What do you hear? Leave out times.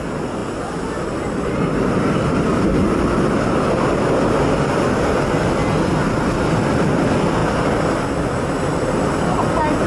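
Steady noise of a skydiving jump plane's engine and the wind rushing through its open cabin door.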